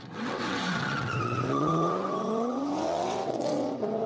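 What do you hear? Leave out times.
A motor vehicle engine revving.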